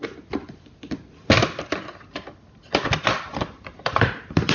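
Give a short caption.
Plastic VHS clamshell cases being handled and stacked: an irregular string of clicks and knocks with short scraping rustles.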